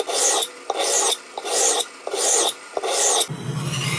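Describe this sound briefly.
Nakiri knife blade being honed by hand on a Sharpal diamond whetstone: repeated gritty scraping strokes of steel on the diamond plate, grinding the severely damaged edge.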